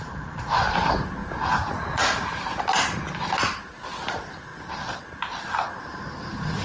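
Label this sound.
pet brush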